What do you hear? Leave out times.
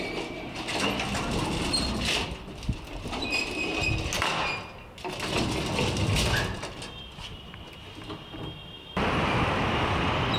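Collapsible steel scissor gate being slid by hand, rattling and clanking in irregular strokes with metallic ringing.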